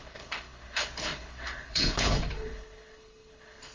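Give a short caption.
Door and handling knocks and clicks in a small room.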